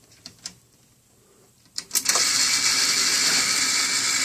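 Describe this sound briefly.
A few faint clicks.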